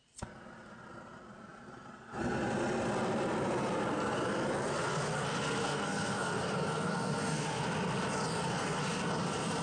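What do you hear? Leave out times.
A propane torch being lit: a sharp click.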